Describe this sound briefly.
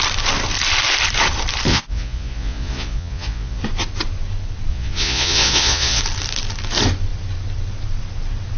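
Slime being stretched and squeezed by hand.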